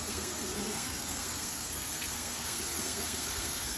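Steady hiss of water spraying from a garden hose nozzle onto pigeon cages.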